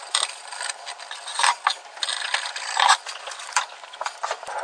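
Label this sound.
table saw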